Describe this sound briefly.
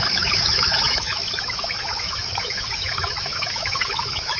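Brook water trickling steadily past a beaver dam.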